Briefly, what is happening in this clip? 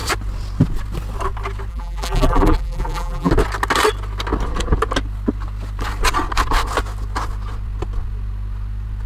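Plastic paper trimmer being set down and a sheet of kraft card slid and aligned on it: scattered knocks, taps and paper rustles.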